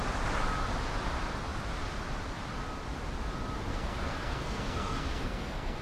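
Heavy ocean surf breaking against rocks and shore: a loud, continuous wash of noise with a deep rumble, as wind buffets the microphone.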